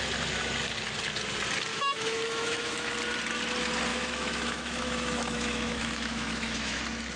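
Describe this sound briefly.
Small 4x4's engine running at low revs as it crawls slowly over rough ground, its pitch drifting gently up and down.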